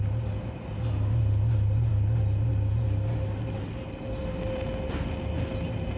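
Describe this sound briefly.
Dark ambient drone.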